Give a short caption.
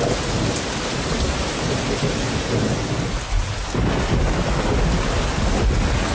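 Continuous rushing noise over a deep rumble, like a rainstorm with thunder.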